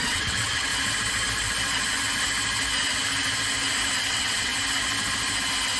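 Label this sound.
power drill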